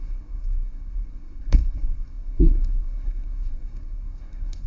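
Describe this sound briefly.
Small, sharp metal clicks from the brush springs being hooked into place on a brushed RC motor's end bell, spaced out with pauses.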